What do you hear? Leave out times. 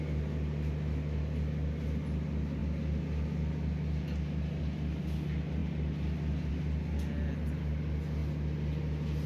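Heavy machinery of an asphalt batching plant running: a loud, steady low hum with a fast, even throb underneath.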